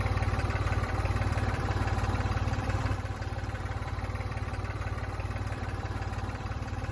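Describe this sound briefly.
Tractor engine running steadily at idle, a low rumble.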